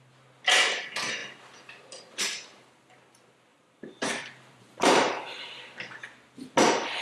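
Metal clanks and knocks as the steel bar and parts of a Rabaconda tire changer are handled and fitted onto the machine: a series of separate sharp knocks with a short ring, the loudest a little past the middle.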